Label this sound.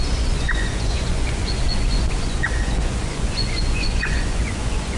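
woodpecker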